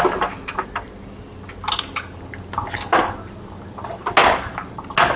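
Metal parts of a shop-made machine skate knocking and clacking as its pivoting arm is worked into place: a series of sharp metal-on-metal knocks, the two loudest about four and five seconds in.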